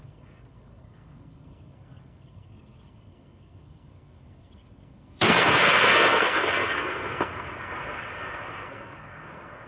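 A single shot from a custom 7mm Winchester Short Magnum rifle firing a 175-grain bullet, a sudden loud crack about halfway through, followed by a long echo that dies away slowly over about four seconds.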